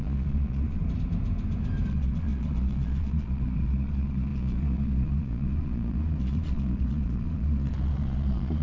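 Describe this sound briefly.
Steady low rumble inside the cabin of a JR East double-decker Green Car train carriage, with a few faint clicks.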